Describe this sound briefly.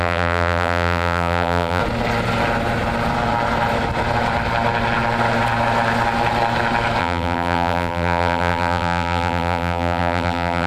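Search-and-rescue helicopter hovering low over the sea, its rotor and turbine engines running steadily at an even pitch.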